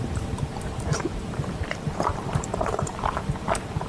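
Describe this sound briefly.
Close-miked chewing and wet mouth sounds of someone eating creamy mentaiko pasta, with small clicks throughout.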